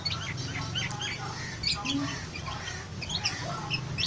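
Chicks peeping: a faint, irregular scatter of short, high chirps over a low steady hum.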